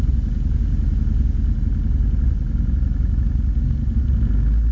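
Piper Archer II's 180 hp four-cylinder Lycoming engine running steadily at low power on the runway, a low drone heard inside the cabin.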